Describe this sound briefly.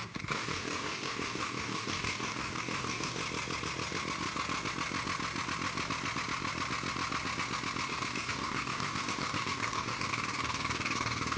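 Pump of a chassis-straightening bench's hydraulic pulling tower running with a rapid, even chatter as the chain pulls on the car's damaged front apron leg.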